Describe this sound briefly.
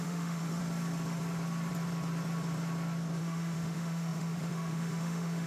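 Honda gas engine of a Wood-Mizer LT40 band sawmill running steadily.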